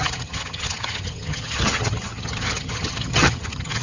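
Clear plastic bag crinkling and rustling as hands squeeze and knead a doughy bait mixture inside it, with a louder crackle about three and a half seconds in.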